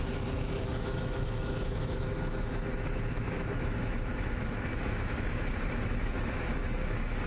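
John Deere 9750STS combine running under load while harvesting corn, heard from inside the cab: a loud, steady drone of engine and threshing machinery with a faint, steady whine riding on it.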